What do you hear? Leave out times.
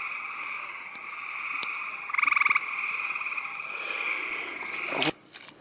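Gray treefrogs calling.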